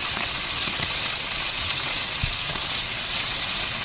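Sliced onion, garlic and ginger sizzling in hot oil in a non-stick wok alongside frying chicken liver and gizzards, a steady hiss with a spatula stirring through now and then.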